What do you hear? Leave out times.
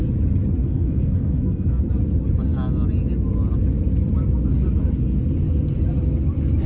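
Engine and road noise of a moving vehicle heard from inside it: a steady, loud low rumble with an engine hum.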